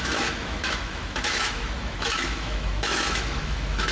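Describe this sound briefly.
Burning car crackling and popping.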